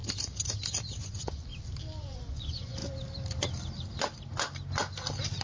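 Chickens clucking faintly in the background, with a run of sharp knocks; three loud knocks come in quick succession about three and a half seconds in.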